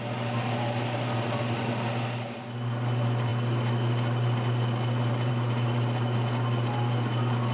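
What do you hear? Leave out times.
Tabletop wet grinder running: its electric motor hums steadily as the stone rollers turn in the steel drum, grinding soaked rice and urad dal into dosa batter. It starts abruptly.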